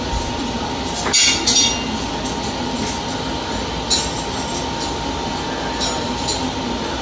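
A steady background hum with a sharp, ringing clink about one and a half seconds in, followed by a few faint clicks.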